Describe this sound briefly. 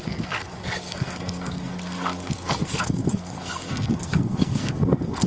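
Dogs, standard poodles, running and play-fighting on a grassy path.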